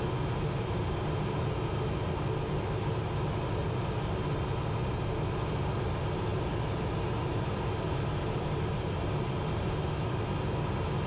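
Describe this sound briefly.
Steady cabin noise of a Cessna P210 Silver Eagle's Rolls-Royce turboprop engine, heard from the cockpit at low power as the plane rolls along the runway after landing: a constant low drone with a faint steady high tone over it.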